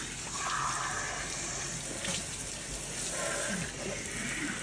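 Kitchen sink's pull-down faucet sprayer running steadily, its water spraying over a capuchin monkey's wet fur and a person's hands and splashing into the sink.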